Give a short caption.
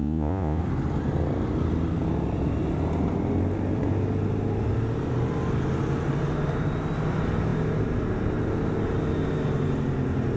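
Motorcycle engine running while riding, heard from the rider's seat, its pitch rising and falling with the throttle.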